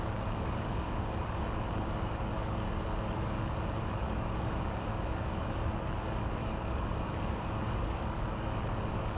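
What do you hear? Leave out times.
Microlight trike's engine and propeller running at a steady cruise, a constant drone with wind rushing over the camera mounted on the wing.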